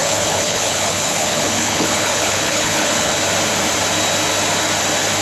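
Canister vacuum cleaner running, its nozzle worked over a wooden floor: a steady hiss with a low hum underneath, a little louder in the first half-second.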